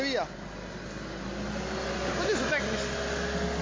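A man's voice chanting the end of "un muro" in the first half-second, then a short voiced call about two and a half seconds in, over a steady low hum of outdoor background noise.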